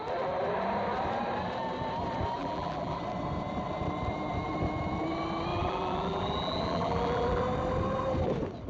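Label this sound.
electric bike motor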